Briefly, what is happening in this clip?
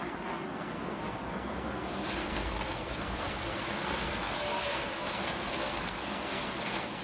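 A pack of NASCAR Camping World Series race trucks running at speed, their V8 engines blending into a loud, steady drone.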